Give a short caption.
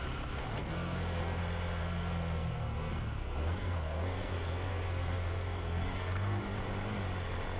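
Motorcycle engine running as it is ridden up a rough trail.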